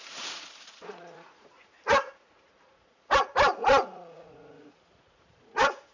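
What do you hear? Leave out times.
A dog barking: nine short, sharp barks in quick groups of one to three, over the rustle of dry palm fronds being handled.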